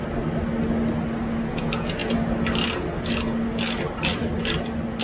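Ratchet wrench clicking as it threads a plug back into the rear differential after an oil drain. A few quick clicks come about two seconds in, then repeated strokes about two a second.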